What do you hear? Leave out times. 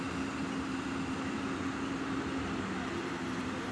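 Komatsu hydraulic excavator's diesel engine running steadily at working revs, a constant hum with a steady low tone.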